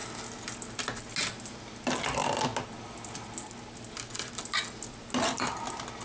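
A metal spoon scraping and knocking against a pumpkin can and a stainless-steel measuring cup as thick canned pumpkin is scooped and packed into the cup, in a few separate scrapes and clinks.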